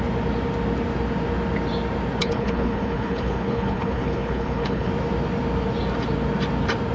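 Light metallic clicks of steel washers and a nut being fitted by hand onto a flange bolt. There are a few faint clicks about two and a half seconds in and a quick run of sharper clicks near the end, over a steady background hum.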